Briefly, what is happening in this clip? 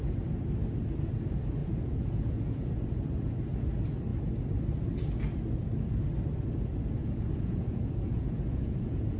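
Steady low rumble of a paint spray booth's ventilation running.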